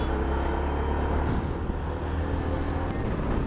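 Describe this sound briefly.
Motorcycle being ridden at road speed: a steady engine note under heavy wind rumble on a helmet-mounted microphone.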